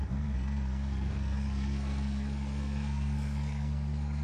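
Scania 124's straight-piped diesel engine running under way, heard from inside the cab: the revs rise and dip briefly right at the start, then hold at a steady, low, even drone.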